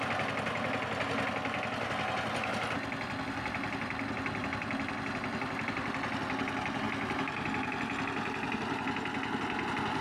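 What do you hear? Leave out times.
Two-wheel power tiller's single-cylinder diesel engine running steadily while pulling a trailer loaded with paddy straw.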